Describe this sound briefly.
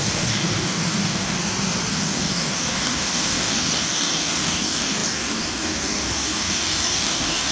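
Jet engine running steadily at idle.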